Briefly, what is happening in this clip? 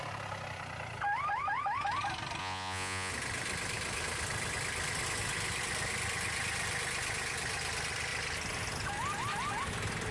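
Diesel engines of vintage tractors running steadily as they drive past one after another.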